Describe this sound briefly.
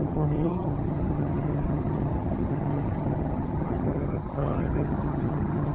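Steady, loud cabin noise inside a Boeing 777-200ER in flight: a continuous roar of airflow and engines, heaviest in the low range, with no changes.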